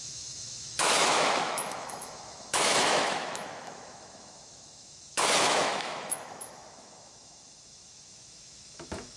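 Glock 43 single-stack 9mm pistol firing three shots, the first two about 1.7 seconds apart and the third about 2.7 seconds later, each echoing and fading over a couple of seconds. Light metallic ticks follow the first two shots, and there are a couple of soft knocks near the end. The pistol is feeding a mixed magazine of hollow-point and full-metal-jacket rounds and fires every round without a stoppage.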